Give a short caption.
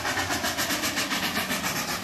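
A model train running on a layout, faint and slowly growing louder.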